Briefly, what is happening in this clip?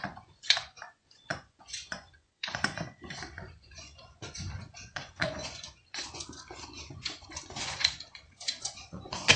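Irregular small metallic clicks and taps from an 8 mm socket wrench turning a bolt loose on a mixer grinder motor.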